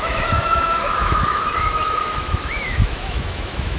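Domestic chicken calling: one long drawn-out call lasting about three seconds, with a few short bird chirps over it and some low bumps.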